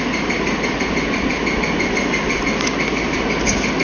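A small motor running steadily with a fast, even pulse of about five beats a second. A couple of brief paper crinkles come from banknotes being handled near the end.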